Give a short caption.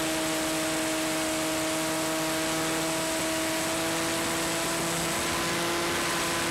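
Electric motor and propeller of a Skywalker FPV model plane, heard through the onboard camera's mic as a steady, loud whine.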